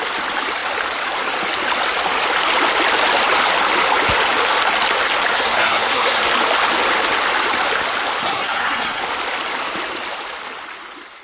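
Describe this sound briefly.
Steady rush of running, splashing water.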